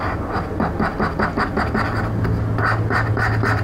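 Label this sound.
computer mouse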